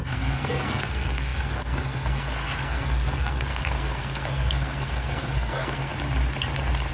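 Batter-coated bread slices deep-frying in hot oil in an iron kadai: a steady sizzle with scattered small pops and crackles, over a steady low hum.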